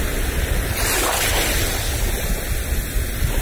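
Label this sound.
sea waves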